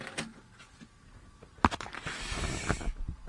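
Handling noise as the telescope equipment and camera are moved: a few light clicks and knocks, one sharper knock about one and a half seconds in, followed by a brief rustle.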